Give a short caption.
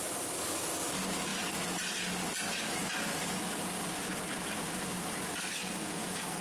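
Garlic cloves sizzling in hot oil in a large aluminium pot, stirred with a long metal spatula that scrapes the pot bottom now and then.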